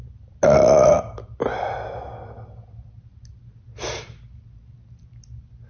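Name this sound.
burp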